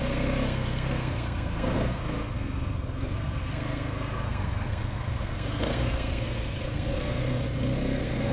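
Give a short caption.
KTM 690 Enduro's single-cylinder engine running under way off-road, its pitch rising and falling with the throttle, over a steady rush of wind noise.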